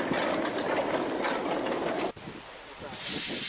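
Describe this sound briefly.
A narrow-gauge Hunslet quarry tank engine and its train of small open goods wagons roll past with a steady rattle and clatter of wheels over the rail joints.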